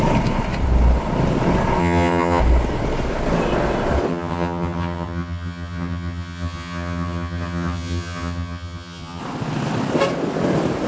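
Motor scooter ride in city traffic: wind buffeting on the microphone and the noise of surrounding vehicles. The heavy low rumble drops suddenly about three and a half seconds in, leaving quieter steady traffic noise.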